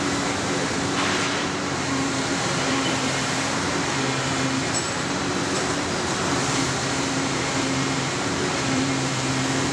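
Demolition excavator's diesel engine and hydraulics running steadily, a low drone over a constant noisy bed.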